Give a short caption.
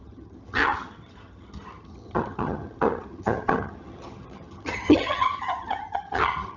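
A Pomeranian and a husky barking at each other.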